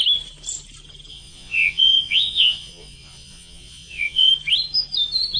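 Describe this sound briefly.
Oriental magpie-robin (kacer) singing a run of loud phrases of quick, sharp whistled notes sliding up and down.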